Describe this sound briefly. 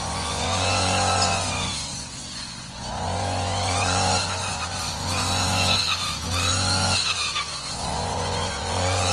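Backpack brush cutter's small petrol engine running hard while cutting through grass.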